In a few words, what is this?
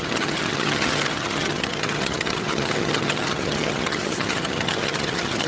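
rain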